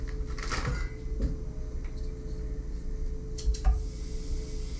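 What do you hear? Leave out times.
Kitchen scissors snipping through a plastic-wrapped pack of raw bacon, with the plastic crinkling and scattered clicks and knocks of handling, over a steady low hum.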